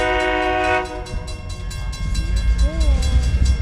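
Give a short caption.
Freight train's diesel locomotives approaching, their engines a low steady rumble, while the lead locomotive blows its air horn, several notes sounding together.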